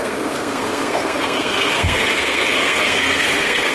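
A buzzing insect call swells about one and a half seconds in and fades shortly before the end, over a steady hiss of rain.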